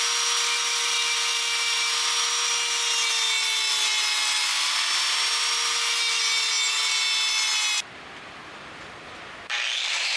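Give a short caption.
Angle grinder running and grinding a steel plate held in a vise: a steady motor whine over a harsh grinding hiss.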